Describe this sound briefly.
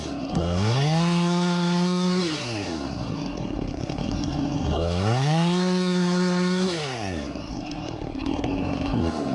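Husqvarna 576XP two-stroke chainsaw cutting at full throttle into a poplar trunk, its revs sagging briefly a couple of times under the load.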